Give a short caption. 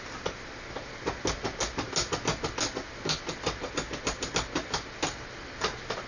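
Small screwdriver tip picking and scraping dried wood glue out of a joint in a bamboo tray frame.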